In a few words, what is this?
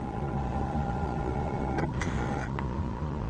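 wind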